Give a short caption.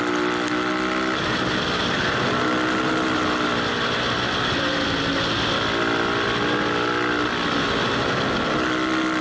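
Motorcycle engine running hard on the move, its revs climbing and dropping again and again through throttle and gear changes, under a steady rush of wind noise.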